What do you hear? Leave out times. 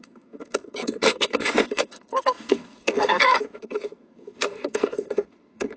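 Clicks and metallic rattles as a steel ball-bearing drawer slide and its screws are handled against the cabinet side.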